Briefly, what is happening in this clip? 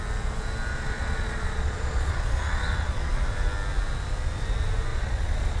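Wind rumbling on the microphone, with the faint, steady high whine of a small RC plane's electric motor and propeller flying overhead.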